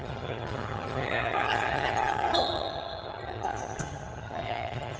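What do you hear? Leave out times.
Voices of players calling out, echoing in a gymnasium, with a few thuds of a futsal ball hitting the hardwood floor.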